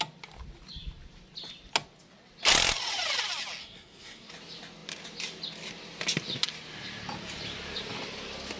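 Power impact wrench firing in one short, loud burst on the clutch bell nut of a Yamaha NMAX 155's CVT, then spinning down. Scattered light clicks and metal clinks follow as the loosened clutch bell is handled.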